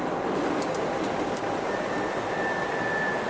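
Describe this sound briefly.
Loud, steady cockpit noise of an Airbus A321 at takeoff thrust.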